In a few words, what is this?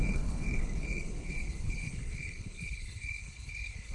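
aircraft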